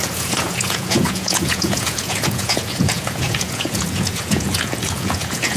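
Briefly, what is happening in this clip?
Virginia opossum chewing food at close range: rapid, irregular little clicks of its mouth and teeth working.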